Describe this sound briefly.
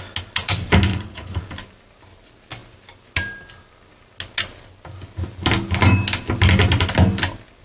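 Feliks-M mechanical calculator's carriage being stepped along with its indexer knob.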